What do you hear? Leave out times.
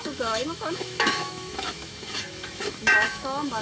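A metal ladle stirring soup in a large aluminium pot, scraping and clinking.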